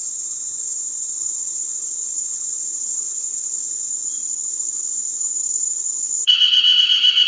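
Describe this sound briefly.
Japanese cicada songs, one species after another.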